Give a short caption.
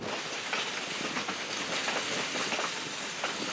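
Passenger railroad coach rolling along, heard from an open side window: a steady rumble of wheels on the rails with irregular clicks and clacks.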